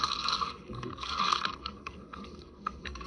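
Spincast fishing reel being cranked in short spells of a second or so with pauses between, a clicking, whirring retrieve of the line.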